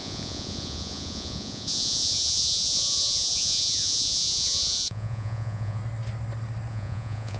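Outdoor ambience that changes sharply twice: first a low rumble, then a steady high hiss with a few faint chirps, then, about four and a half seconds in, a steady low drone from a lake freighter passing on the river.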